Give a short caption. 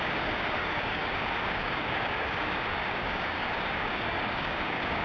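Heavy rain pouring steadily onto a street, an even hiss that holds at the same level throughout.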